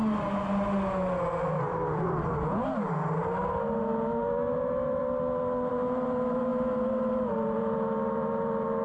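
FPV freestyle quadcopter's brushless motors whining in flight, one steady pitched hum. The pitch dips and swings back up about two and a half seconds in as the motor speed changes, then holds level, stepping down slightly near the end.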